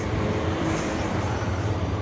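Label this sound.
truck engine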